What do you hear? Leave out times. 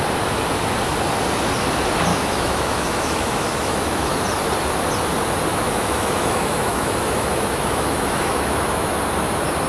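Steady hum of distant city and highway traffic, with a high insect buzz over it and short high chirps coming in groups now and then.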